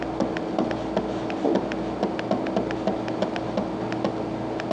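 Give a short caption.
Pen stylus tapping and scratching on a tablet as an equation is handwritten.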